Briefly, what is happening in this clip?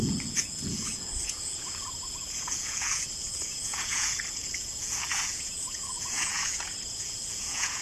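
A steady high insect drone, with irregular soft rustling and swishing as rice seedlings are pulled up by hand from the wet nursery bed.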